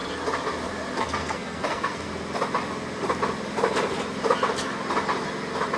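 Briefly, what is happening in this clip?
A train running along the track, heard from inside the carriage: a steady rolling rumble with a faint hum and irregular clicks from the wheels and carriage.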